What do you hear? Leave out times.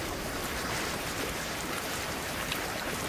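Running water with drips falling into a pool beneath ice, a steady rushing wash with a few faint drip ticks.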